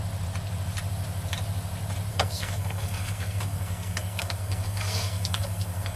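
Blue painter's tape being handled and wrapped around a rifle's muzzle device: scattered small clicks and a short rasp of tape pulled off the roll about five seconds in, over a steady low hum.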